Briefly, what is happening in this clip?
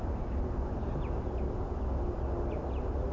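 Birds calling with short, scattered chirps over a steady low background rumble.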